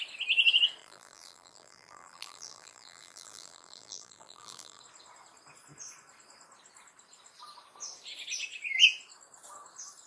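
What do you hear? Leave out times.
Birds chirping in short scattered calls.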